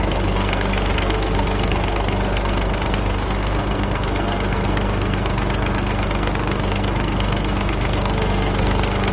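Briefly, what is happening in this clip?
Massey Ferguson tractor's diesel engine running steadily, driving a brick-making machine through its PTO shaft.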